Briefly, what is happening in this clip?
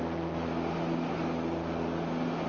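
Seaplane's propeller engines running steadily in flight, heard from inside the cabin as a constant hum with a few steady tones.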